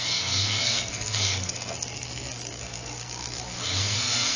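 Flex-shaft rotary handpiece running steadily with a low motor hum, its abrasive disc grinding against the metal rim of a bezel setting to blend away the sharp edge.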